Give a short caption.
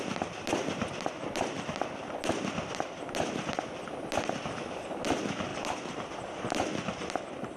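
Multi-shot consumer firework firing a long, steady run of aerial shots, heard from about 25 metres.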